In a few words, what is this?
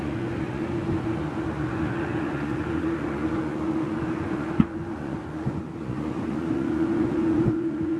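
jet engine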